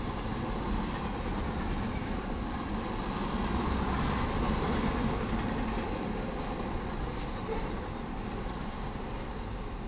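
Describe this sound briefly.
Intermodal freight train's well cars carrying trailers and double-stack containers rolling past.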